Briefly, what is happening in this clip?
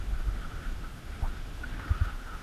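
A kayak being paddled: the paddle blades swish and splash through the water.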